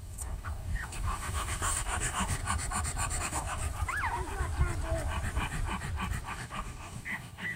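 Newborn puppies making small sounds: a rapid, rhythmic panting of about five breaths a second, with a few short high squeaks.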